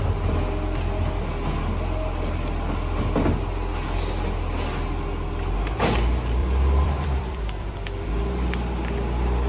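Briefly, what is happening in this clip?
Side-loader garbage truck's diesel engine running with a steady low hum and a higher steady whine, broken by several sharp clunks from its bin-lifting gear and body.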